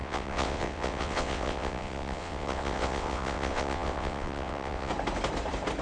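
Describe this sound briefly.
Passenger cars of the steam-hauled American Freedom Train rolling steadily along the track, a continuous rumble with dense clicking of wheels over rail joints, heard from an LP record.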